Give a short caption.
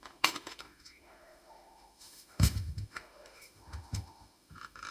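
Plastic housing of a motorised display turntable being handled and fitted back together: a few sharp clicks and knocks.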